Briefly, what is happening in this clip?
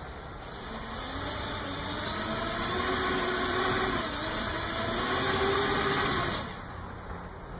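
A DIY quadcopter's four small electric motors and propellers spin up with a whine that rises and falls in pitch, in several bursts with short pauses between them. The drone fails to lift off and tips over on the deck.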